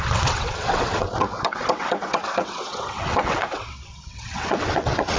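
Amazon River water lapping and splashing at the bank in quick, irregular small splashes and ticks.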